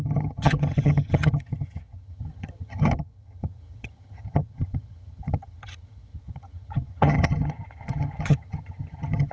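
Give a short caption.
Water sloshing and gurgling around a camera's waterproof housing held underwater in an ice-fishing hole, with muffled knocks and scrapes in irregular bursts.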